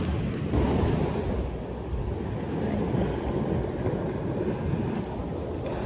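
Waves washing on a sandy beach, with wind rumbling on the microphone.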